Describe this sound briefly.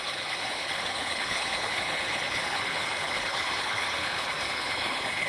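HO-scale model freight train running past, a steady mechanical whir and clatter from the locomotives' motors and gear drives and the wheels on the rails.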